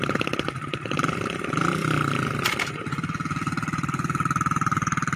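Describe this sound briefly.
Small motorcycle engines running close by as loaded bikes ride past one after another, their pitch rising and falling as they pull away.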